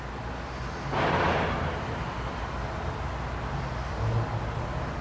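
Steady low background rumble, with one short breathy rush of noise about a second in.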